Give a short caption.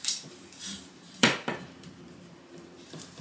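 Linen curtain fabric rustling and a curtain rod clinking as the curtains are threaded onto it and pushed along, with scattered sharp clicks.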